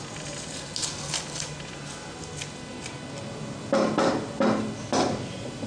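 A steel hammer with a heavy chain-link handle being set down on a wooden workbench: four knocks of steel on wood with the chain links clinking, all within about a second, after a few light clicks of handling.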